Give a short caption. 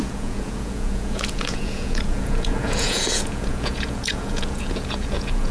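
Cooked crab shell cracking and snapping as it is pulled apart by hand, with crab meat being chewed close to the microphone.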